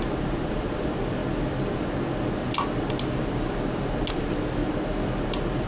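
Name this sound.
computer mouse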